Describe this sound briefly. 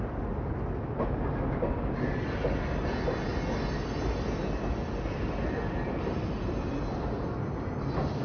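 Freight train of tank cars rolling across a steel girder bridge.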